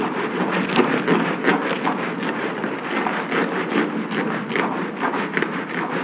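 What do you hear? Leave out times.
Steady, rapid scratching.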